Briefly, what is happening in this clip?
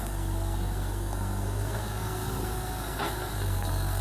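Cat 313B crawler excavator's diesel engine running steadily under digging load, with scattered short clanks and knocks from the bucket and arm working.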